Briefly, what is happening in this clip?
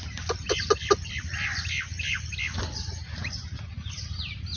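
Caged budgerigars chirping now and then in short falling calls.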